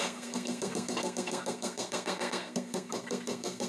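Hammer tapping wooden lock pins down into drilled holes in a wooden finger joint: quick, even, sharp taps, about five or six a second, over a steady low hum.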